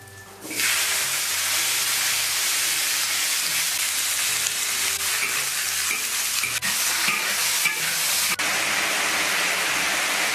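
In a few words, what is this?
frying food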